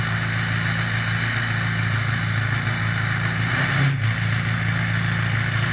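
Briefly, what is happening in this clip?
Ford 6.0L Power Stroke V8 turbo-diesel idling steadily on a cold morning just after a cold start, with a strong high rushing sound over the low engine note.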